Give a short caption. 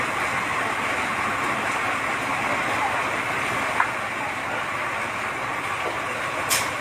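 Fire trucks and water tankers running their engines and pumps: a steady, unbroken din.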